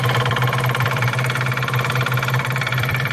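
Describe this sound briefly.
Scroll saw running steadily, its reciprocating blade cutting through a workpiece as it is fed by hand.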